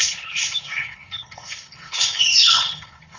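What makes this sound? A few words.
animal call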